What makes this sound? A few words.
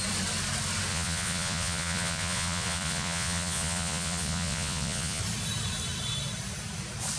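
vehicle engine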